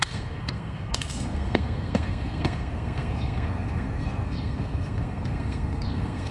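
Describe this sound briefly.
Steady low rumble of wind on the microphone outdoors.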